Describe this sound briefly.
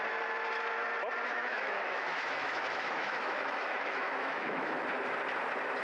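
Lada Samara (VAZ 2108) rally car's four-cylinder engine driven hard, heard inside the cabin over loud road noise; the engine note climbs and drops back at gear changes.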